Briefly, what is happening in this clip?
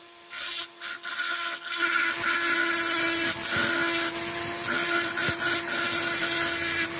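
Handheld rotary engraving tool with a ball burr, its small motor whining steadily while the burr grinds into wood.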